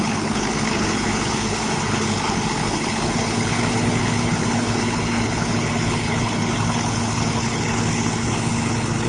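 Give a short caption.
Farm tractor's diesel engine running steadily while it works through deep, swampy mud.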